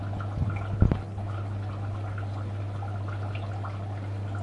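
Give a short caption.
Aquarium pump and water running: a steady low hum with an even trickling of water throughout, broken by a few sharp clicks.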